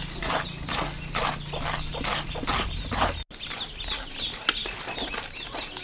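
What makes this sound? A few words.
rooster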